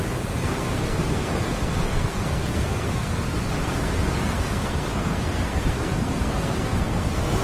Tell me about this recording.
Journée. île grande. vent très fort et mer entendu à l'abri d'un rocher . Day. île grande. heavy wind and waves heard behind a rock. April 2019. /Zoom h5 internal xy mic